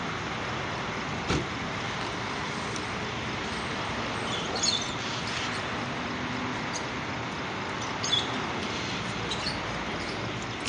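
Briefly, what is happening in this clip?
Steady vehicle and traffic noise, with scattered faint high chirps and clicks.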